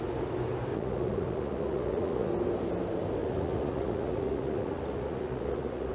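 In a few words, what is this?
mechanical drone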